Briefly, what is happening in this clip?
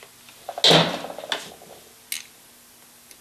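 Hand work with tools and fittings on a motorcycle's fuel system.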